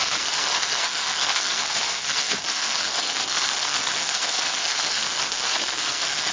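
Ground fountain firework spraying sparks: a steady hiss with faint crackles, stopping abruptly near the end.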